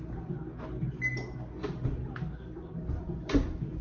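Kitchen clatter at the stove: several light knocks and clinks of utensils and dishes, the loudest about three and a half seconds in, over a low steady hum. There are two short high pings, about a second in and near the end.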